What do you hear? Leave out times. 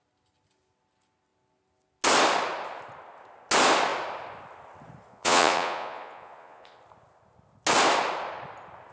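Springfield Armory XD .45 ACP semi-automatic pistol firing ten shots.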